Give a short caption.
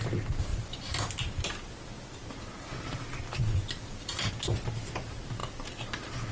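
Carving knife whittling a small wooden block by hand: quiet scraping slices broken by sharp clicks as chips snap free.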